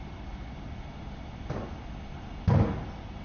Meljska cesta, Maribor, Slovenia - corners for one minute
one minut for this corner: Meljska cesta 66